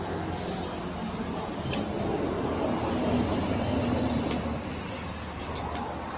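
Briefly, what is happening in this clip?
Metal clicks and clanks of an air hose being coupled to a converted hydraulic bottle jack.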